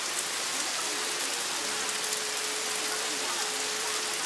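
Steady, even hiss with faint held tones underneath.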